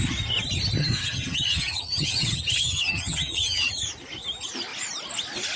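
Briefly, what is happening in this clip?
A group of banded mongooses chittering and squealing without pause in many rapid, high-pitched calls, the sound of the group alarmed at a monitor lizard by their den.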